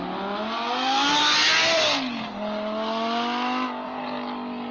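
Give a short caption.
Sports car accelerating hard away.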